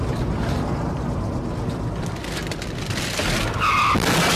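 Dashcam car's steady road and engine rumble, then, almost four seconds in, a short tyre screech as a car cuts across in front, followed by loud harsh noise from the emergency braking or skid.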